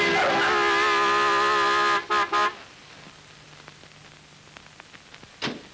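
Car horn sounding one long blast and then two short toots, followed by a car engine running quietly with a steady low hum.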